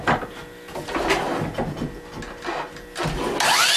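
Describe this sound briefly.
Wooden boards knocking and shuffling on a workbench.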